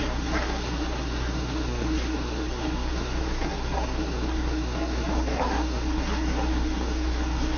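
Steady electrical mains hum running under the recording, with a few brief faint rustles and clicks at the start and one about five and a half seconds in.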